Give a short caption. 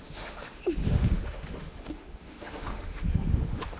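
Double-bladed kayak paddle dipping and splashing in uneven strokes as a sea kayak moves through calm, shallow water, with low wind rumble on the microphone at times.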